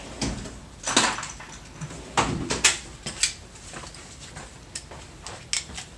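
Scattered light clicks and knocks of hand tools and small parts being handled, with a few sharper ones clustered a little over two seconds in.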